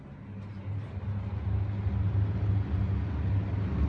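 Toilet flushing: water rushes into the bowl, growing steadily louder, over the steady low hum of an exhaust fan.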